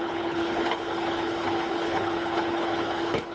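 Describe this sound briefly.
A forge blower runs with a steady hum and rush of air as the wrought-iron collar is heated.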